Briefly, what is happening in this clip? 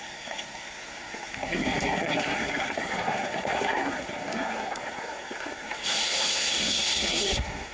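Scuba diver breathing through a regulator underwater.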